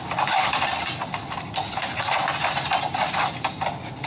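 Split bamboo halves clacking and knocking against each other and the pole frame as they are laid and pressed into place for a floor: a quick, irregular run of light clicks, thin as heard through a small console speaker.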